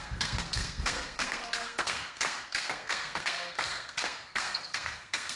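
A small group of people clapping, with single claps heard apart from each other, several a second, fading out near the end.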